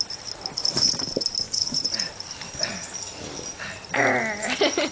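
Yorkshire terrier playing rough with a partially deflated basketball, mouthing and batting it, with scattered knocks and rustles. About four seconds in the dog gives a brief, falling whine.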